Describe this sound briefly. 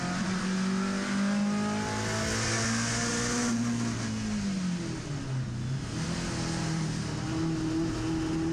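A Skoda 130 RS race car's rear-mounted four-cylinder engine is heard from inside the cabin, run hard with the revs held high.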